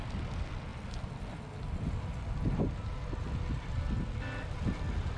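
Wind buffeting a moving camera's microphone while cycling along a road, with tyre and road noise underneath. Faint steady tones come in near the end.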